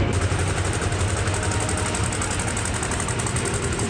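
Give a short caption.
Monster truck engine running loud and steady.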